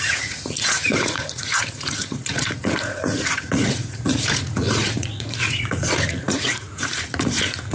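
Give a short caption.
A spatula scraping and knocking against an aluminium kadai as raw chicken pieces are stirred.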